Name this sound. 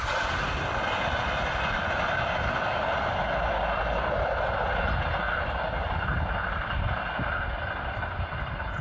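train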